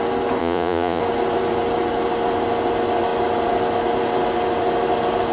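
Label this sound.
drill press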